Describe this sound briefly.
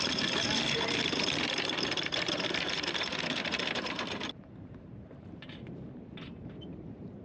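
Anchor chain running out through a Lewmar Tigres windlass and over the bow roller as the anchor is dropped.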